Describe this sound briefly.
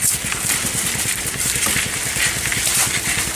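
Rustling and scattered sharp clicks of a green mesh fish trap and its net being handled in a wooden boat.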